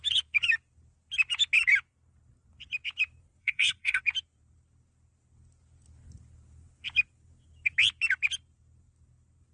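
Red-whiskered bulbuls at the nest chirping in short runs of quick notes, many sliding down in pitch. There are four runs in the first half, a pause, then two more runs near the end.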